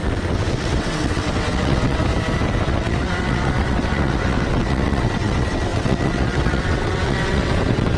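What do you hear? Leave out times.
Rotax Max Senior 125 cc single-cylinder two-stroke kart engine at race pace, its pitch rising and falling over and over as it accelerates and slows through the lap. Heavy wind rush on the helmet-mounted microphone.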